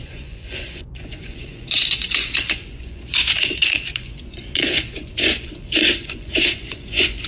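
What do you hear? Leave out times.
Loud crunching in a string of short crackly bursts.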